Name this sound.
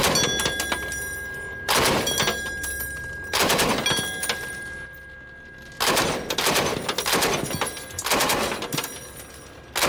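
machine gun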